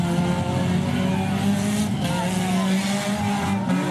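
Engines of several compact demolition derby cars revving hard together, their pitches rising and falling over one another.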